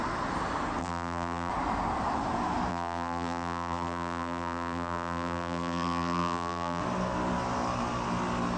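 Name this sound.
engine noise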